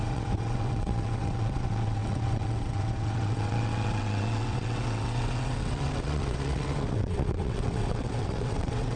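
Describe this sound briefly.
Motorcycle engine running steadily at cruising speed, heard from the bike itself.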